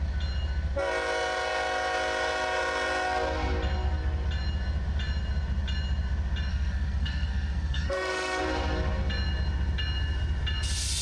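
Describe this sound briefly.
Diesel freight train's lead locomotive sounding its horn as it passes: a long blast, a short one.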